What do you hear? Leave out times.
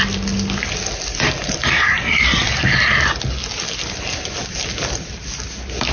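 A spoon stirring and mashing roasted eggplant with yogurt and tahini in a ceramic bowl, with sharp clicks of the spoon against the bowl scattered throughout.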